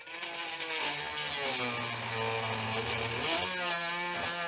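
Dremel rotary tool running at high speed with a buzzing whine, drilling into the plastic computer case to widen a screw hole. The pitch shifts a few times, most clearly about three-quarters of the way through.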